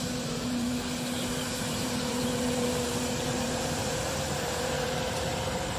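Street sweeper truck running while sweeping: a loud, steady noise from its engine and sweeping gear with a steady low hum through it.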